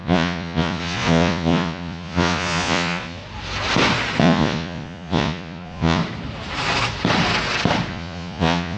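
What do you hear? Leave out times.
Low-noise display fireworks firing in quick succession.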